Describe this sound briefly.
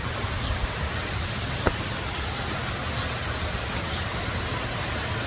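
Small stream running over rock slabs and little cascades: a steady rush of water.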